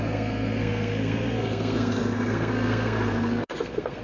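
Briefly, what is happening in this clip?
Crawler excavator's diesel engine running steadily under load.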